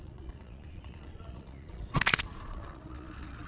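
A shoe landing on an outdoor stair step: a short clatter of a few sharp knocks about two seconds in, over faint outdoor background.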